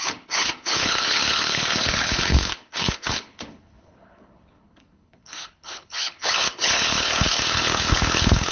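Cordless drill driving two pocket-hole screws into a 2x4 joint. Each screw starts with a few short trigger blips, then runs steadily for about two seconds until the screw seats.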